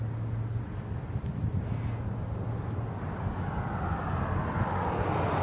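Road traffic: a steady low engine hum, then a passing vehicle's engine and tyre noise swelling over the last few seconds. A single high, steady whistle lasts about a second and a half, starting about half a second in.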